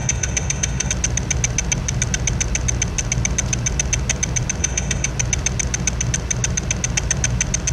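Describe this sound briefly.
Failing 2.5-inch hard drive inside a Mac mini, picked up by a phone resting on the case: steady, regular ticking over a low hum. The ticking is the read head moving back and forth, hunting for a track it can no longer read on a damaged platter.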